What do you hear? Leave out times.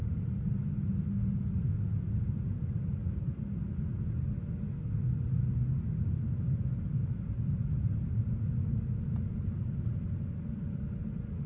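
Passenger-cabin noise of a Boeing 787-8 Dreamliner: a steady low rumble with a faint steady hum above it.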